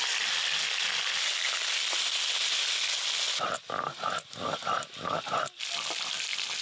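Hot oil sizzling steadily in a wok as pieces of fish go into it. A little over halfway through this gives way for about two seconds to rhythmic scraping strokes, roughly three a second, of a hand grinding stone (shil-nora) working wet spice paste, and then the sizzling returns.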